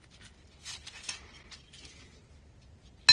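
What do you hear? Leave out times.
Small steel parts of a Multifix lathe tool post being handled and pulled apart: faint handling sounds.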